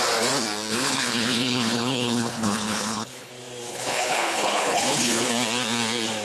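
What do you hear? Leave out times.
Yamaha YZ250 two-stroke motocross bike engine revving hard, its pitch climbing and falling over and over as it is ridden, with a couple of brief lulls.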